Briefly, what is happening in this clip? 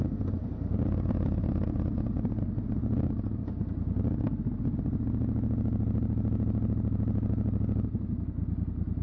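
Triumph Scrambler 1200 XC's 1200 cc parallel-twin engine running steadily in city riding. Its note shifts in pitch and strength several times as the rider changes throttle.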